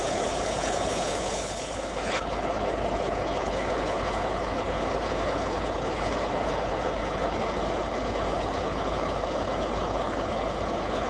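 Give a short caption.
Diesel engines of a Class 67 locomotive and a Class 43 HST power car idling together, a loud, steady drone.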